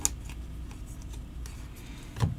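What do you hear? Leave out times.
Trading cards being handled and flipped through by hand, giving four short, light clicks.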